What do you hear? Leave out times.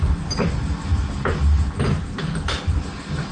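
Scattered metal clinks and taps of a bolt and hand tools at an engine mount.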